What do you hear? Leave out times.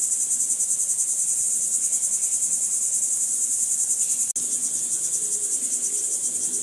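Insect chorus: a continuous high-pitched buzzing trill that holds steady throughout.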